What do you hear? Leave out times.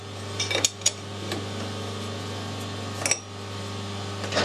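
Metal clinks and knocks as an ER40 collet and its chuck on a metal lathe are handled and tightened, over a steady low hum.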